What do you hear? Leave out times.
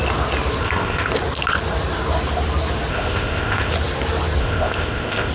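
Close-up mouth sounds of chewing a flaky Thai khanom pia pastry with salted egg yolk filling: soft wet smacks and scattered crisp clicks.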